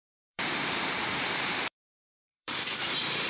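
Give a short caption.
Swollen, muddy river in flood rushing past in a steady wash of water noise.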